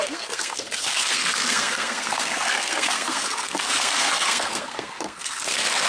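Water poured from a container over raw fish in a woven bamboo basket, splashing steadily through the fish and the weave as they are rinsed. The pour falters briefly about five seconds in, then picks up again.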